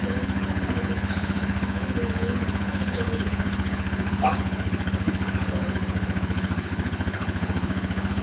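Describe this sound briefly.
A motor running with a steady low hum and a fast, even pulse, unchanging throughout.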